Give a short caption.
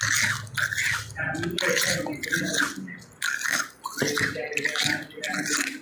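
A mouthful of freezer frost being chewed close to the microphone.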